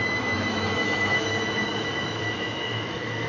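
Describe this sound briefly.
Class 375 Electrostar electric multiple unit pulling out and running past.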